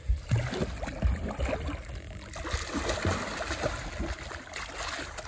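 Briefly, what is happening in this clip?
A hooked paddlefish thrashing at the surface beside a boat, splashing water.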